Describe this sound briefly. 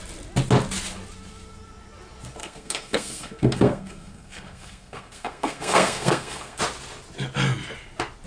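Plastic shrink-wrap crinkling and tearing as it is cut and stripped off a sealed trading-card box, with scattered knocks and taps from the box and its lid being handled.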